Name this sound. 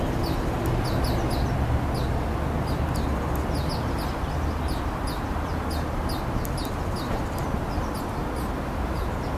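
birds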